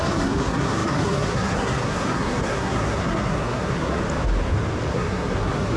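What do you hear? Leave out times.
Ocean surf washing onto a beach, a steady rush that swells and eases as waves come in, with wind buffeting the microphone.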